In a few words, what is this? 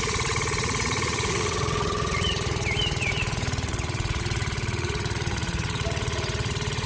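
engine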